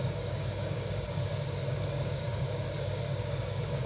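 A steady low mechanical hum with a faint even hiss above it.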